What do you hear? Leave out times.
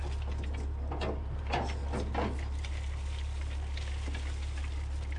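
Wood chipper running steadily under load, its engine giving a loud, constant low drone. Irregular sharp cracks and snaps come through as branches and brush are fed in and chipped.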